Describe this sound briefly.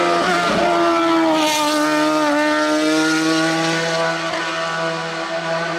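Hillclimb race cars' engines running at high revs, one car after another, the engine note climbing and dropping sharply with gear changes. The note changes abruptly several times as a different car takes over.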